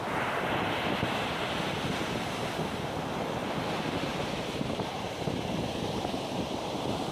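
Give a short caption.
Sea surf.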